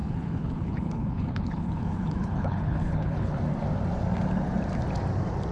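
Wind buffeting the microphone: a steady low rumble, with a few faint light ticks above it.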